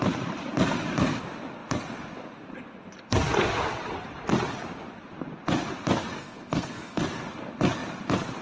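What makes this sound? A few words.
fireworks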